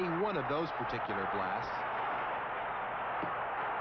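A man talking briefly for the first two seconds over a steady background noise, which carries on alone after the talking stops.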